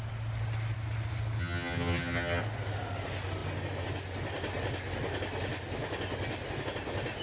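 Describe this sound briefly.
Diesel-hauled express passenger train passing at speed close to the track.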